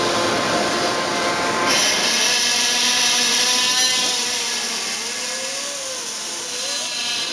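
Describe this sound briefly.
Pneumatic die grinder and disc sander working the surface of a bronze sculpture: a loud air hiss with a whine that dips and rises in pitch as the tool bears on the metal.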